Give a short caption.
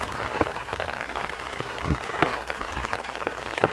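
Daytime aerial fireworks: a dense, continuous crackling from crackling stars.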